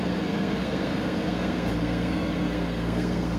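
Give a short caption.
Diesel engines of a JCB backhoe loader and a dump truck running steadily, a constant mechanical drone.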